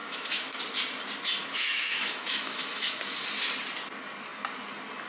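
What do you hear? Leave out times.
Close-up eating sounds: scattered light clicks of a fork and a plate, and chewing of a hard chocolate cake decoration.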